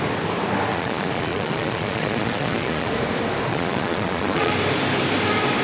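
Steady rumble and hiss of vehicle traffic in an underground car park, with no distinct single events.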